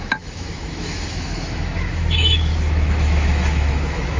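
A motor vehicle's engine rumble grows louder about two seconds in and carries on, with a brief high-pitched beep over it just as it swells. A single sharp click comes just after the start.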